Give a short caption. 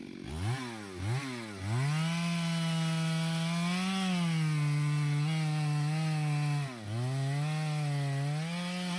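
Two-stroke chainsaw felling a teak tree, running near full throttle as it cuts into the base of the trunk.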